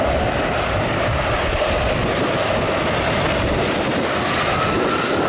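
A CF-18 Hornet's twin General Electric F404 turbofans run in a loud, steady jet roar as it lands. A higher whine rises in about four seconds in and then holds.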